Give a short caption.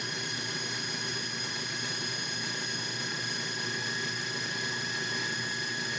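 Small electric food processor running at full speed, a steady high motor whine as it blends a soft avocado mixture.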